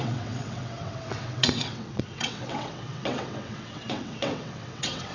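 A metal ladle stirring rice in a metal pot of boiling chicken biryani masala, scraping and clinking against the pot's side in irregular knocks. The loudest knock comes about one and a half seconds in.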